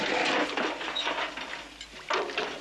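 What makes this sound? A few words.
quenching metal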